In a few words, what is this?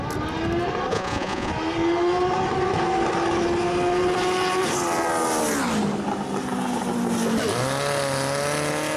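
race car engine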